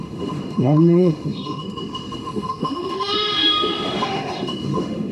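Sheep bleating in a flock: a short lower call about half a second in, then a long, high-pitched bleat about two and a half seconds in, typical of a lamb.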